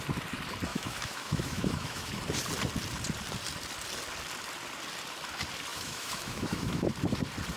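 Open wood fire burning under a wire grill: a steady rush of flame with scattered crackles and pops. Near the end a few louder knocks as metal tongs handle the chicken on the grill.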